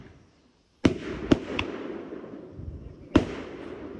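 Fireworks going off: a quick cluster of sharp bangs about a second in, another loud bang near the three-second mark, and a crackling, rumbling tail between them that slowly fades.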